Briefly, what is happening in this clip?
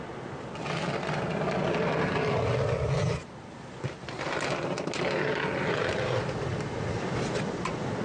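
ASMR scratching and rubbing sounds.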